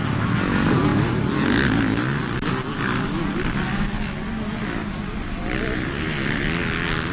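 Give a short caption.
Several motocross bikes racing past, their engines revving up and down and overlapping as the riders accelerate and shift.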